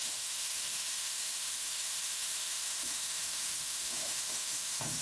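Thin strips of beef and garlic sizzling steadily in hot oil in a nonstick wok. A silicone spatula scrapes softly as it spreads the meat over the pan bottom.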